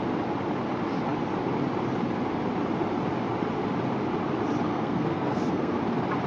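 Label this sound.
background noise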